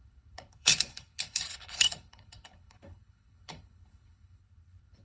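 Metal clicks and clinks of a 12 mm wrench on the lock nut of a Honda CB350's rocker arm shaft as the nut is tightened down after a valve adjustment. A cluster of rapid clicks comes between about one and two seconds in, then a few single ticks.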